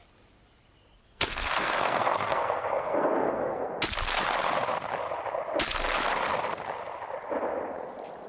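Three shotgun shots from a Franchi Affinity One semi-automatic, about two and a half and then under two seconds apart, each trailing a long rolling echo that fades out near the end. They are shots at a duck that had just taken off.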